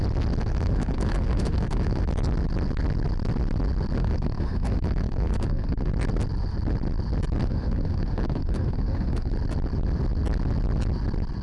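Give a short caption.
Motorcycle riding at road speed, heavy wind rush on the microphone with the engine underneath.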